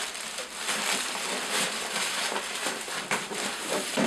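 Plastic bags and air-pillow packing rustling and crinkling as hands rummage in a cardboard shipping box, with one sharp knock near the end.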